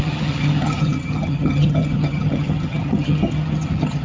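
Stone pestle grinding wet gongura (sorrel leaf) chutney in a stone mortar: soft wet mashing with scattered light knocks at an uneven pace, over a steady low hum.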